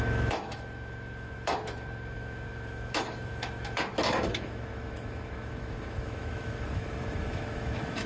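Engine-driven welding machine running steadily, with a handful of sharp knocks, several close together about three and a half seconds in.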